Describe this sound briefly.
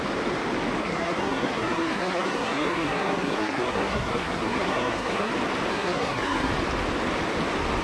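Mountain stream rushing in a steady wash of water, with wind buffeting the microphone in low rumbles at times.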